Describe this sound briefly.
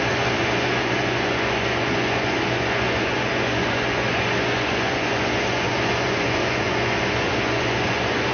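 Steady, loud industrial roar of the aluminium holding furnace and its plant machinery, with a constant low hum running through it.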